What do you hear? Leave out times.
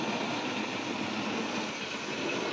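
Tri-ang OO-gauge model train running along the track: the steady whirring of its small electric motor and wheels on the rails.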